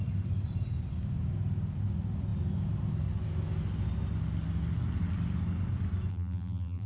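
Eastern chipmunk eating corn kernels right beside the microphone: a close, low crunching and rustling that drops away near the end as the chipmunk leaves. Faint bird calls sound above it.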